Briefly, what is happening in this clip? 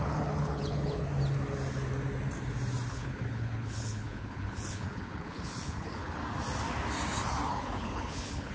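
Road traffic going by.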